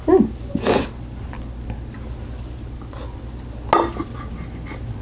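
Close-up eating sounds: a short hum with the mouth full, then a quick noisy inhale about a second in, and a wooden spoon knocking sharply against the plate about four seconds in.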